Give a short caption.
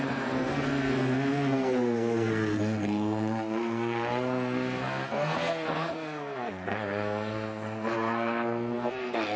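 Engine of a race-prepared classic Fiat 500 revving hard as it accelerates through a slalom course.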